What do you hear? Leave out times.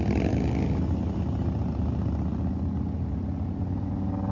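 Engines of a large group of touring motorcycles riding together, heard from one of the bikes in the pack.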